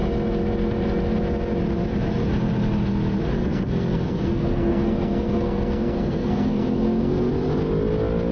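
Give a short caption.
Yamaha MT-10's crossplane inline-four running through a LeoVince decat exhaust while riding.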